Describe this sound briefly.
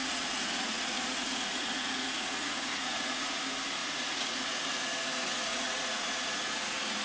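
iRobot Roomba robot vacuum running on a hardwood floor: a steady whir of its vacuum motor and brushes.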